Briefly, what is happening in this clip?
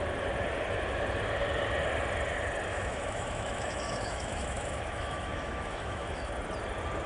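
Airbus A321neo's jet engines at takeoff power, heard from across the airfield as a steady rumble that grows gradually louder as the airliner accelerates down the runway.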